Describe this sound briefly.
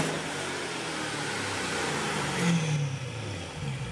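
Porsche Panamera Turbo S E-Hybrid's 4.0-litre twin-turbo V8 free-revving in neutral through a Techart exhaust with catless downpipes: repeated blips rising and falling in pitch, with sharp cracks between the revs.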